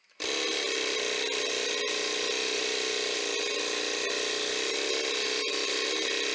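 A small homemade benchtop machine with a motor, pulleys and a band is switched on about half a second in and runs steadily, with a mix of steady mechanical tones and a noisy hiss.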